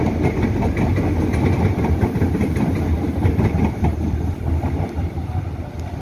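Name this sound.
train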